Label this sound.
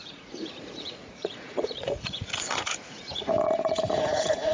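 bumblebee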